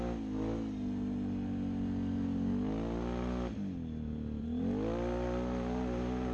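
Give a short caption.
Can-Am Outlander XMR 650 ATV's V-twin engine running under way, its pitch dropping and climbing again several times as the throttle is eased off and opened back up.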